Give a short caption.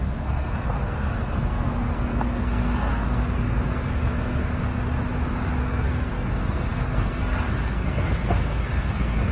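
BMW E34 sedan cruising at highway speed, heard from inside the cabin: a steady rush of tyre and wind noise over the engine's low drone.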